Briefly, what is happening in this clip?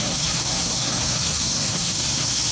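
Blackfin tuna steaks searing in a hot oiled grill pan on a grill burner: a steady sizzle with a steady low hum under it.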